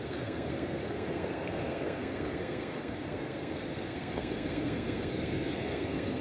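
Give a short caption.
Surf breaking on a sandy beach: a steady wash that swells and eases.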